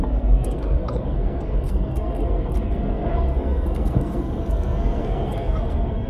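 Steady low hum inside a car's cabin, with a few faint clicks.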